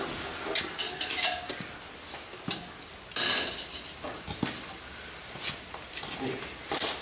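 Metallic clinks and taps as a long metal straight edge is handled and laid across a car's hood, with one sharp clack about three seconds in and a few lighter taps around it.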